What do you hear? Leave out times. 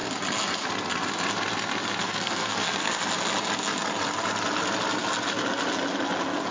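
Vintage Trans Am race cars' V8 engines, a Chevrolet Camaro and an AMC Javelin among them, running loudly as the cars pull away one after another at low speed, the engine note rising and falling several times as they are revved.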